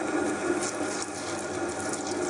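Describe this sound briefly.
Myford ML7 lathe parting off an aluminium bar with a high-speed steel parting blade: a steady cutting hiss and chatter over the lathe's running hum.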